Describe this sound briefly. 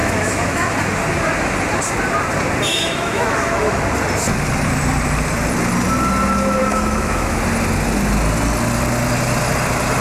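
Busy city street traffic: a steady low rumble of vehicle engines idling and passing, mixed with the voices of passers-by.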